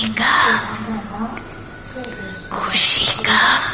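Soft, breathy, near-whispered speech in two short stretches, one at the start and one about three seconds in.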